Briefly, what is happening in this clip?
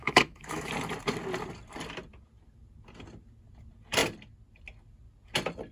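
Plastic toy trains and track pieces being handled: irregular bursts of clicking, rattling and scraping plastic.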